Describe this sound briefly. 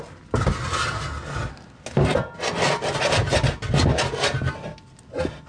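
Steel drum of a Swardman Electra 2.0 reel mower's split drive roller being slid onto its axle over the differential, metal scraping and rubbing in several pushes with a few sharper knocks.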